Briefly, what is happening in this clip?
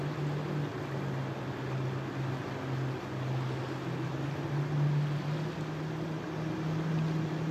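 River rapids rushing over rocks, with a steady low hum underneath that shifts in pitch a few times.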